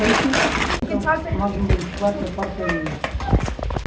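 Several people talking casually in the background, with laughter near the end. A short burst of noise comes in the first second.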